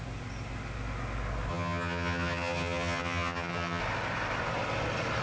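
A vehicle passing by, its noise swelling over a couple of seconds and then fading near the end, over a steady low hum.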